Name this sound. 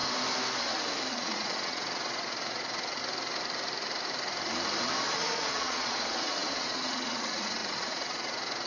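car engine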